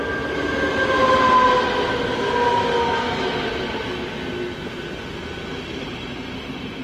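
ČD class 471 CityElefant double-deck electric multiple unit passing close by. Its whine falls in pitch as it goes past, loudest about one and a half seconds in, and then the rolling noise of the cars fades as it moves away.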